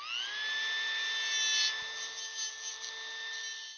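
A small high-speed motor spins up with a rising whine, then runs at a steady high pitch. A rougher, uneven noise joins it from about halfway through, and it cuts off abruptly at the end.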